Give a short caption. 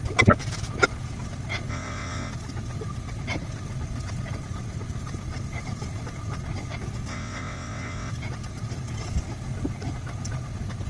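Water splashed at a bathroom sink to rinse shaving lather off the face.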